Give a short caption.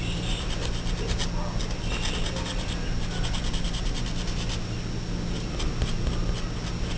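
Nail buffer block rubbing back and forth over a fingernail in short scratchy strokes, smoothing the base coat over a glued tissue-paper patch on a broken nail. A steady low hum runs underneath.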